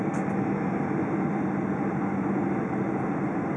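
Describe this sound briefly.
Cabin noise of a Boeing 777-200 on approach, heard beside the wing: a steady rush of airflow with the hum of the GE90 turbofans and a few low steady tones.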